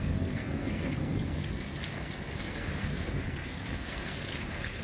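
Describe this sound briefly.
Torrential thunderstorm rain hissing steadily.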